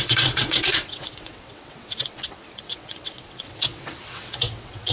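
Anet A8 3D printer's print-head carriage moved by hand along its steel rods on homemade metal bushings: a quick run of clicks and rattles in the first second, then scattered light clicks and taps.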